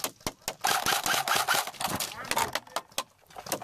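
Airsoft guns firing: irregular sharp snaps, some coming in quick runs of several shots.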